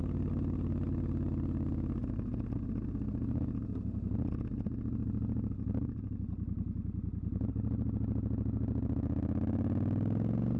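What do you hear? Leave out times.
Triumph Scrambler 1200 XC's 1200 cc parallel-twin engine running at a steady throttle while riding.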